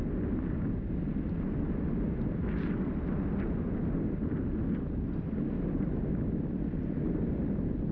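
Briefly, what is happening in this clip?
Steady low rumble of a vehicle driving along a street, with wind buffeting the microphone.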